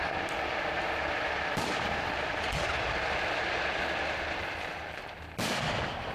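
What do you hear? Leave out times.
Aerial firework shells bursting overhead.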